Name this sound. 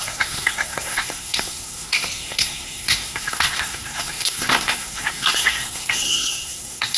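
cooking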